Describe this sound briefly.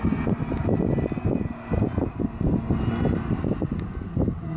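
Supercharged V6 engine of a 2007 Toyota FJ Cruiser working hard in soft sand, its note holding and bending gently up and down.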